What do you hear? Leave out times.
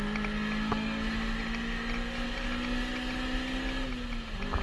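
Car engine heard from inside a stripped track car's cabin, driven hard around a circuit. Its pitch climbs slowly and drops suddenly a few times, with a low rumble, road and wind noise, and a few sharp knocks.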